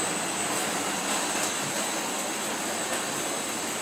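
Shrink-wrap heat tunnel running: a steady rush of air from its hot-air blowers with a thin high whine over it, and one sharp click near the end.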